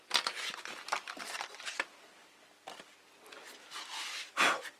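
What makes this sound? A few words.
sandpaper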